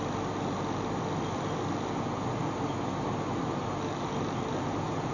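Electric fan running: a steady, even hiss with a faint low hum.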